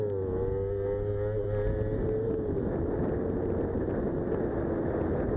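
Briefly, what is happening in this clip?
Motorcycle engine running under a steady rumble of road and wind noise on a helmet camera.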